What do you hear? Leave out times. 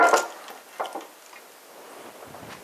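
Scattered clinks and knocks of glassware and kitchen items being handled, a couple of them short ringing glass clinks.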